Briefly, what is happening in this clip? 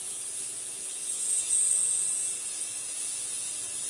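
A circular saw blade on a CNC router's spindle cutting through aluminium sheet.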